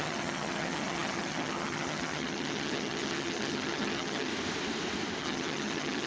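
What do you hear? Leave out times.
A small waterfall plunging into a stream pool: a steady rush of falling water.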